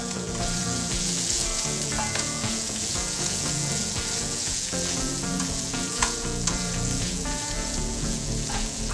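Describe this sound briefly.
Bitter gourd pieces, pre-cooked in curd, sizzling and frying in hot oil with a seed-and-red-chilli tempering as they are tipped into the pan and stirred with a steel spatula. Occasional sharp clicks of the spatula against the pan.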